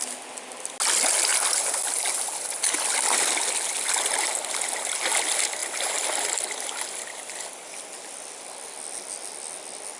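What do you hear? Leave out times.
Steady flow of a shallow river.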